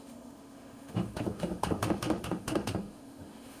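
Plastic spatulas tapping and scraping against a nonstick frying pan while an egg omelette is lifted and folded over the bread. The clicks form a quick, uneven run starting about a second in and lasting about two seconds.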